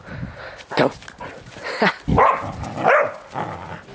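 A dog barking several times in short, sharp barks, excited during play with a rope tug toy.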